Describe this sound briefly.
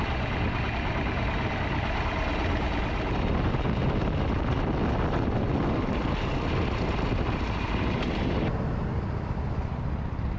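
Cruiser motorcycle being ridden, its engine running steadily under wind and road noise.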